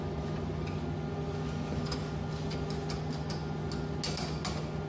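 Irregular light clicks and ticks as an ultrasonic welding machine's handwheel and mold fixture are adjusted by hand, over a steady electrical hum, with a short cluster of louder clicks about four seconds in.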